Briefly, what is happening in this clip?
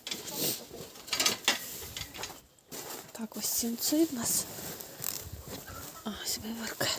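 Dry hay and sacking rustling and crackling as they are handled, in a run of short irregular crackles.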